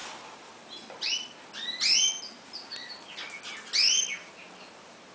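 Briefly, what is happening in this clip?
Bananaquit calling.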